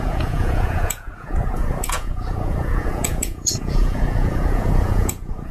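Computer mouse clicking: a handful of sharp clicks spread out, some in quick pairs, over a low steady room hum.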